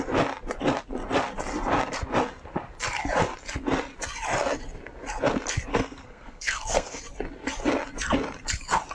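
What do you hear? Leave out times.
Close-miked crunching of hard frozen ice being bitten and chewed: a dense run of sharp crunches, one after another.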